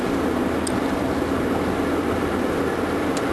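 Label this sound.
rumble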